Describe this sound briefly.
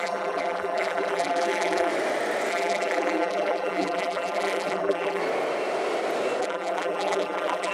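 Reverse-warning beeper of a radio-controlled Mercedes-Benz Actros model truck's sound unit.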